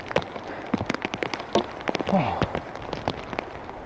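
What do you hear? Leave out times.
Heavy rain drops striking the camera and microphone: irregular sharp ticks and taps.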